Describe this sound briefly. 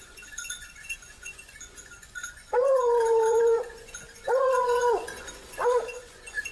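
A pack of white scent hounds giving tongue as they work a scent line (a rapproché).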